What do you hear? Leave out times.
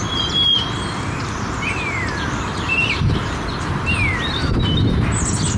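Wild songbirds calling over a steady outdoor hiss.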